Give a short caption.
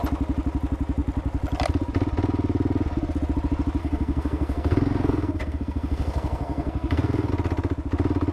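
Kawasaki KLR650's single-cylinder four-stroke engine running at low trail speed, swelling briefly several times as the throttle is opened over the rough ground. A few sharp knocks and clatters sound over it.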